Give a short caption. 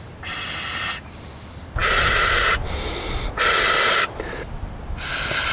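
A person inflating an air mattress by mouth.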